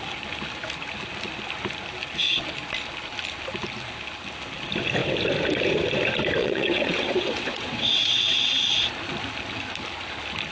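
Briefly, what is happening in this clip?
Scuba diver breathing through a regulator underwater: a short hiss of the demand valve on each inhale.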